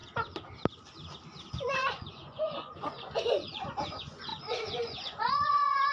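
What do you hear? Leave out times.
Chickens clucking and squawking in many short calls.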